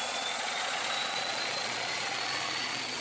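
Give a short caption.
An SA138 diesel railcar hauling a coach runs off into the distance, fading away.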